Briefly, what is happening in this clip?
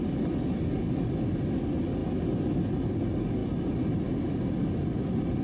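Steady cabin noise of an Airbus A320neo airliner in flight: an even, loud rush of airflow and engine sound, heaviest in the low range.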